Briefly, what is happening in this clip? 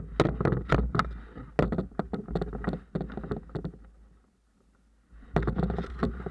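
Sea kayak under way, heard through a camera mounted on its foredeck.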